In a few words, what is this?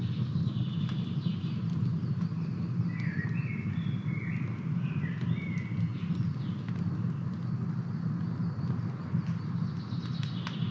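campfire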